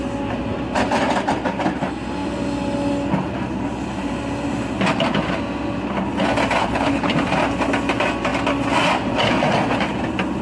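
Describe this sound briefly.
Cat 428F backhoe loader digging a trench in stony ground: its diesel engine runs steadily while the backhoe bucket scrapes and crunches through rock and soil in repeated bouts of cracking clatter.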